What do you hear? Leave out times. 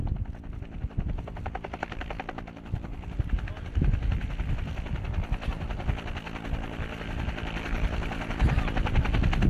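UH-1 utility helicopter: rotor chop over the turbine engine as it hovers low and sets down.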